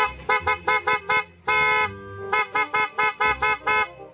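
Newly installed PIAA car horn sounding in a rapid run of short, rhythmic honks, about four a second. There is one longer blast about two seconds in.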